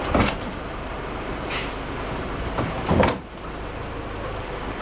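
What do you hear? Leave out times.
Extended-boom forklift's engine running steadily while a strapped hot tub is lifted out of its deck opening.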